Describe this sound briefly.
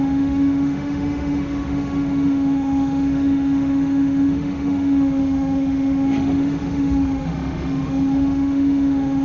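Heavy diesel machinery running steadily: a concrete mixer truck and a Volvo crawler excavator, with a strong steady drone over a low rumble.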